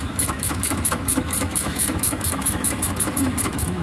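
Hand ratchet clicking in a steady rhythm, about five clicks a second.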